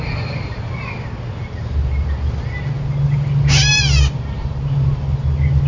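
Gray catbird giving a single cat-like mew call about three and a half seconds in, a nasal note lasting about half a second. A low steady hum runs underneath.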